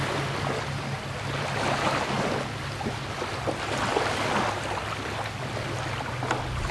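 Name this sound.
waves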